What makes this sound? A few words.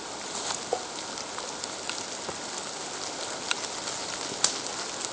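ambient crackles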